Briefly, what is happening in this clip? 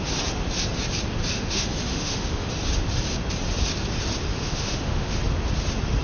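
Straw corn broom brushing sand off a horse's coat.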